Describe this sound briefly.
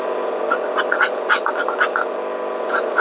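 DF64 64 mm flat-burr coffee grinder running empty with a steady motor hum while the bellows is pumped to puff out retained grounds, with a scatter of small ticks and taps.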